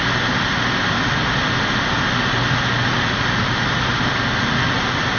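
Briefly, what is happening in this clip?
Steady, even hiss of background noise that does not change; no swallowing or pouring sounds stand out from it.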